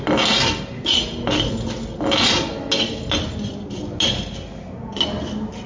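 Steel spatula scraping and stirring whole spices across a dry iron tawa as they roast, in short uneven strokes about once a second, with one sharper metal clink late on.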